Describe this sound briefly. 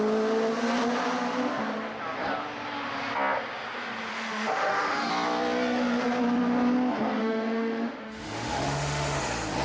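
Opel Kadett C 16V hillclimb car's engine at full throttle, its pitch climbing through each gear and dropping at the shifts and on lifting for bends, with quick throttle blips on downshifts.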